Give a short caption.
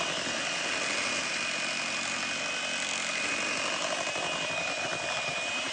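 Electric hand mixer beating cake batter in a metal bowl.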